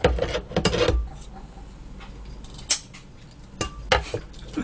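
Metal tongs and kitchen scissors knocking and clinking against a metal bowl while food is handled: a string of separate sharp clicks at irregular intervals.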